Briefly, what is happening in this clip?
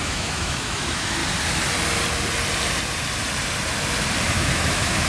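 Fountain jet spraying and splashing back into its pond: a steady rushing hiss of falling water.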